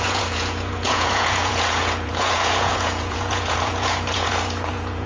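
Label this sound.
wrapping paper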